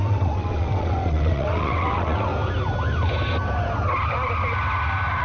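Vehicle tyres screeching in a skid with a police siren wailing, their pitch sliding down and back up, over a steady low engine drone; locked wheels braking on a car without ABS.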